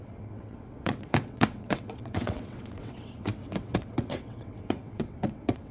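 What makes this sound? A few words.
cat toy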